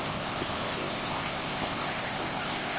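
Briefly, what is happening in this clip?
Steady rush of running water, an even noise with no breaks.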